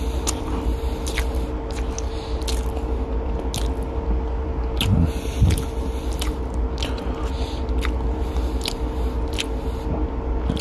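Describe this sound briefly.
Close-miked chewing and mouth sounds of a person eating a double cheeseburger: scattered wet clicks.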